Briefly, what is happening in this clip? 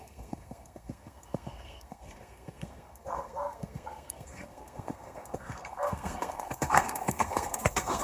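Horse trotting on a sand arena.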